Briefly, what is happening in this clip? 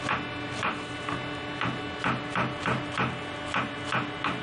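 Chef's knife slicing a red onion on a wooden cutting board.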